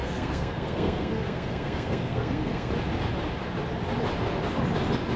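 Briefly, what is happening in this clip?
Steady rumble of a moving train heard from inside the carriage, its wheels running on the rails.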